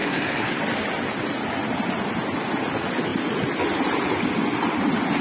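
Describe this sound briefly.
Shallow hill stream running over rocks.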